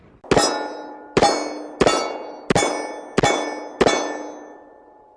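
Six .45 ACP shots from a Springfield Armory 1911 TRP pistol in quick, even succession, each answered by the clear ring of a struck steel target plate. The ringing of each hit runs on into the next shot and dies away about a second after the last.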